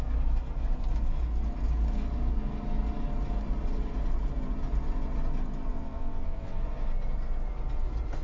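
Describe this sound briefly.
Cab noise of a John Deere prototype battery-electric tractor driving slowly over a dirt track: a steady low rumble with a faint hum of several steady tones from the electric drive.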